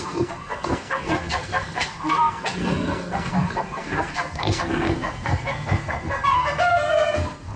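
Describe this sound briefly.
Brown Duroc pigs grunting and nosing at a metal pen gate, with frequent knocks and rattles.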